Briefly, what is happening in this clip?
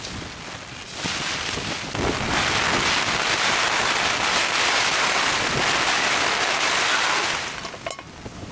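Knife tapping on a plastic cutting board.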